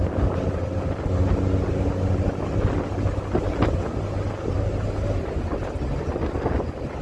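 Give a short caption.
Inside a moving bus: the engine's steady low hum with road rumble and wind noise.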